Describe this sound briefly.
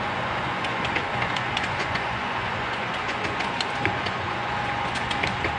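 Model train's baggage and mail cars rolling past on the layout track, a steady rolling rumble with irregular light clicks from the wheels on the rails.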